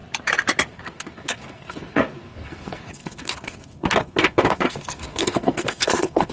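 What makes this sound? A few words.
jigsaw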